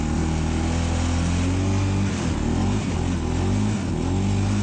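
ATV engine running as the quad is ridden along at a fairly steady pace, its pitch dipping and rising slightly with the throttle, over a steady hiss.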